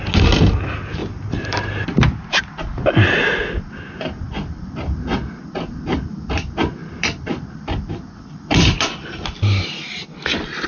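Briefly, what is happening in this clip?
Aviation tin snips cutting and trimming thin sheet-metal valley flashing: a run of sharp clicks and snips, with the metal scraping and rattling as it is handled.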